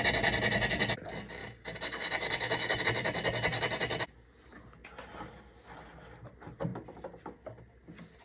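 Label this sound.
model airplane part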